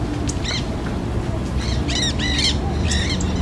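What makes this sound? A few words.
bird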